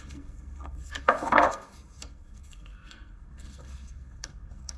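Small metal parts clicking and scraping as springs and levers are worked into place inside a Bosch VE diesel injection pump housing. There is a louder scrape about one and a half seconds in, then a few light ticks.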